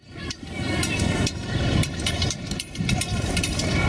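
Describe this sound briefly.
Horses moving about on frozen ground with many sharp knocks and clicks, over the murmur of a crowd of children.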